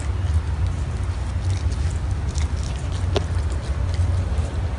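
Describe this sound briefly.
German Shepherd licking and mouthing a raw steak: faint, scattered wet clicks and licks over a steady low hum.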